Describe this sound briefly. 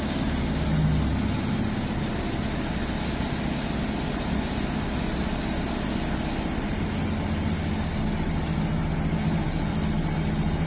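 Interior of a Class 150 Sprinter diesel multiple unit on the move: a steady drone from its underfloor diesel engine over the rumble of the running train.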